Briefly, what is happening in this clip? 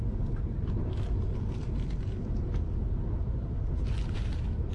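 Steady low rumble of the Vande Bharat Express (Train 18), an engineless electric multiple-unit train, running at speed, heard inside the passenger coach.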